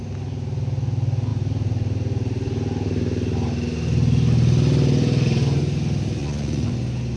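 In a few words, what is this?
vehicle engine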